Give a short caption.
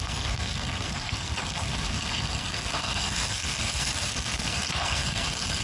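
Masala-coated fish slices shallow-frying in hot oil in a wide metal pan, the oil sizzling steadily. Metal spatula and slotted skimmer clink and scrape on the pan as the pieces are turned.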